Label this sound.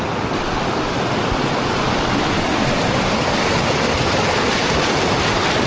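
creek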